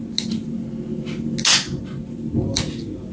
Sound effects > Objects / House appliances
Apple airpods case opening and closing.